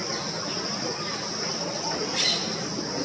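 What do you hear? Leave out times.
Steady high-pitched drone of an insect chorus.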